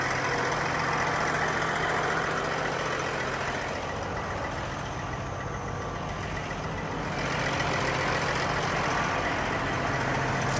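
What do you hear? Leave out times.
Kenworth semi-truck's diesel engine idling steadily.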